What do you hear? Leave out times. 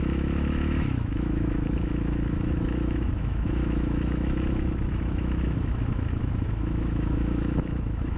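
Rally motorcycle's engine running as the bike is ridden along rough tracks. The engine note rises and falls with the throttle.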